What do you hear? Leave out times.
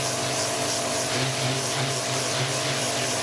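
Electric pressure washer running: a steady motor and pump hum under the hiss of the high-pressure water jet spraying onto the bodywork.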